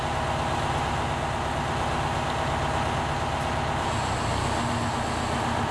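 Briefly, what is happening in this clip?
Truck crane's diesel engine running steadily under the operator's control.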